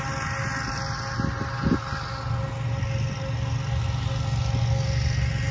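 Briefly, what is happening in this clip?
A steady engine drone, even in pitch, over a low rumble.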